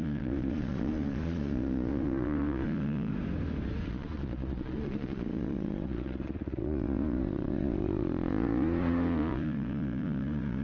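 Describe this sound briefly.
Dirt bike engine running hard, its pitch rising and falling over and over as the throttle is opened and closed.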